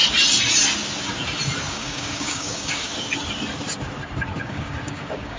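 Water from a garden hose splashing over a truck radiator's header and core as it is rinsed, with faint rubbing of fingers on the tubes. The hiss of the water drops away about three and a half seconds in.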